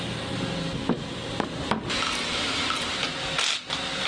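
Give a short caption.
Workshop handling sounds: metal fixture parts and clamp jaws clicking and clunking as they are set and fastened, over a steady machine hum, with several abrupt cuts.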